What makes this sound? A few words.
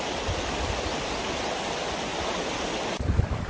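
creek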